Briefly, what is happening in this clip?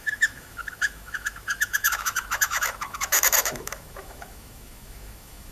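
Inked reed qalam nib scratching across paper as a letter stroke is drawn.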